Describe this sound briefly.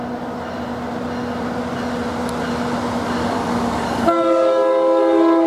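NJ Transit PL42AC diesel locomotive passing with a train of multilevel coaches, sounding its horn in long blasts.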